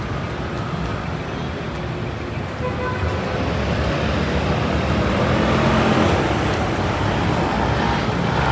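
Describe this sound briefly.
City street traffic: a steady wash of passing cars.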